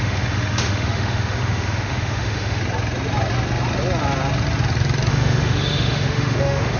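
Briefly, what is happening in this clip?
A vehicle engine running steadily, a low hum throughout, with people talking over it.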